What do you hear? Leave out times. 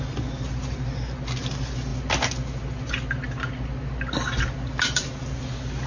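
Small clicks and taps of a hobby paint jar, brush and paper being handled on a workbench.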